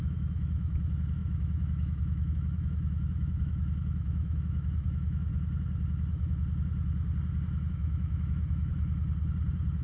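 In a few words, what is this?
motorcycle engine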